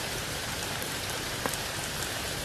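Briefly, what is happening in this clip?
Steady rain falling through a tree's leaves onto wet ground and a puddle, an even hiss with a few louder single drops now and then.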